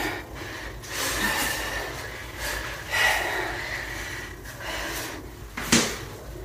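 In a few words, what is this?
breathing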